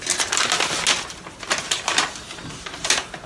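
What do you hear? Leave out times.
A sheet of paper being unfolded and handled.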